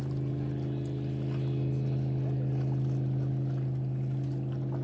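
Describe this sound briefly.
An engine running steadily, a loud, even hum that holds one low pitch throughout.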